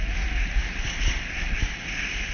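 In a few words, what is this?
skis on snow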